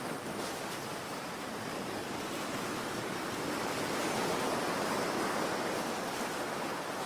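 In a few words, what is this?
ocean waves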